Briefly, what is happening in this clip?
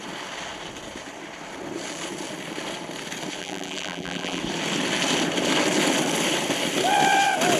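Several people sliding down an icy path on their backsides, clothing and snow shovels scraping over the ice. The scraping gets louder as the sliders come closer.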